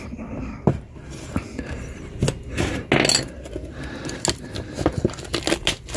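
A cardboard trading-card box being handled and opened: scattered small clicks, taps and scrapes, with a louder rasping scrape about two and a half seconds in.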